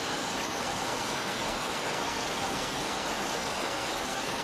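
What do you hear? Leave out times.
Heavy rain falling.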